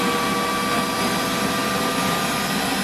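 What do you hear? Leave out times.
Mi-2 helicopter's twin GTD-350 turboshaft engines and rotor running, heard from inside the cockpit: a steady loud roar with a turbine whine that slowly rises in pitch as the revs come up.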